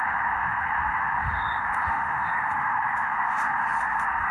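A huge flock of geese calling all at once, a dense steady din of honking.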